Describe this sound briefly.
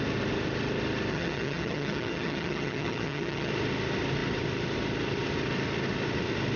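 Honda Super Cub 110 Pro's small single-cylinder four-stroke engine running at an even, unchanging pitch while riding.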